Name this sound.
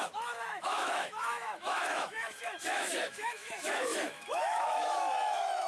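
crowd chant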